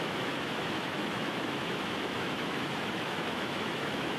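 Steady, loud rush of river rapids: white water churning over rocks.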